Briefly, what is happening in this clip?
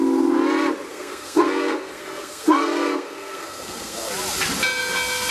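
Nickel Plate Road No. 765, a 2-8-4 Berkshire steam locomotive, moving slowly with loud steam hiss and slow, even exhaust chuffs.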